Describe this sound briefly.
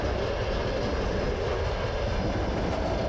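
Freight train of covered hopper wagons rolling past, a loud steady rumble and clatter of steel wheels on the rails.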